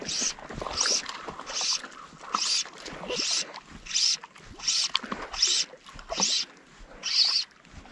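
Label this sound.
fly line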